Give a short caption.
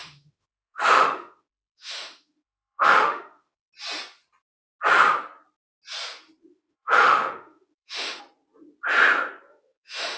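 A woman breathing hard and rhythmically under exertion.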